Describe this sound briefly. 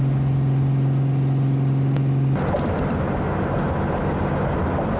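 Engine and road noise inside a moving vehicle's cabin.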